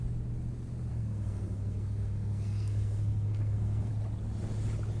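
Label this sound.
motor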